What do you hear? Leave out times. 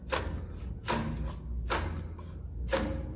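A long-handled swiftlet-nest harvesting pole.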